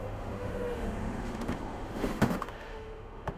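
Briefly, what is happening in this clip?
Heavy truck engine idling steadily, with a few sharp metallic knocks and clicks.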